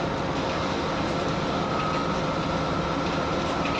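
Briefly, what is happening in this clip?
Scania N94UD double-decker bus underway, heard from the upper deck: steady engine and road noise with light rattling and a faint steady whine.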